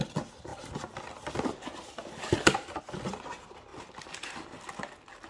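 Cardboard of a small printed box being handled and pried open by hand: rubbing and scraping of the flaps with scattered light clicks, and one sharper snap about two seconds in.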